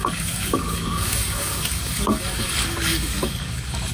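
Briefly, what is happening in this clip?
Rustling and crackling of tall grass and dry banana leaves as someone moves through them, with two sharp clicks or snaps.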